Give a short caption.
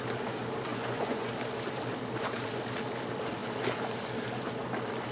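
A steady mechanical hum over a broad hiss of wind and water, with a few faint clicks scattered through it.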